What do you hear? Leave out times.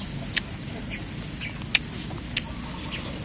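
Eating sounds: a metal spoon clicking and scraping on a plate as food is scooped, with soft chewing and mouth smacking in between.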